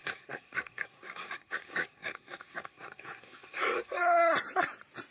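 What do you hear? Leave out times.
A young man laughing hard behind his hand.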